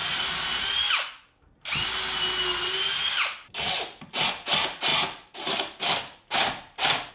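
Cordless drill turning a countersink bit into screw holes in a hickory stool top. It makes two steady runs of about a second and a half each, then a quick string of short bursts, about two a second.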